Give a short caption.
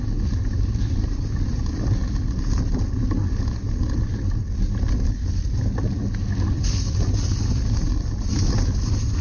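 Steady low rumble of a cyclocross bike being ridden over rough dirt and grass: wind buffeting the camera microphone, with the tyres and bike rattling over bumps.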